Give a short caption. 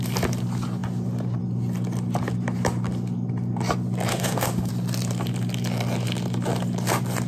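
Clear plastic wrapping crinkling and crackling as it is peeled off a small cardboard product box, with sharper crackles as it tears free.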